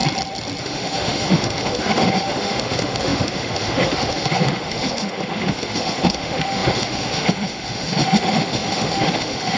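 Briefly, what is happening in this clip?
Rapid mechanical rattling and whir of a Scott Foil road bike with a Dura-Ace drivetrain ridden at race speed, picked up by a camera clamped to the handlebars, over a steady rush of wind and road noise. The rattling swells louder a few times.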